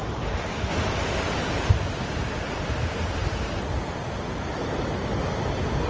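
Ocean surf breaking and washing over rocks, a steady roar of white water, with wind buffeting the microphone as a flickering low rumble. A short thump about one and a half seconds in.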